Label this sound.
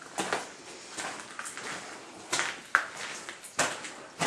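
footsteps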